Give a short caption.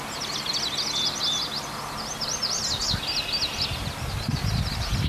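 Songbirds chirping and twittering continuously, many quick high notes.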